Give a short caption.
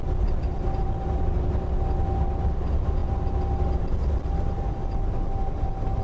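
Semi-truck cab interior at highway speed: steady diesel engine drone and road rumble, with a steady whine above it.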